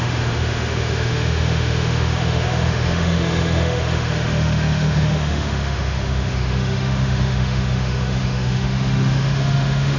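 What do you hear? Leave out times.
Can-Am Maverick Trail 1000's Rotax V-twin engine and drivetrain running under way, heard from inside the enclosed full cab. The engine pitch rises and falls a few times as the throttle and speed change.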